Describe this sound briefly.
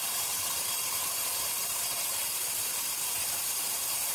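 Horizontal band sawmill ripping lengthwise through a large squared log: a steady, hissing cut of the blade in the wood over the running machine.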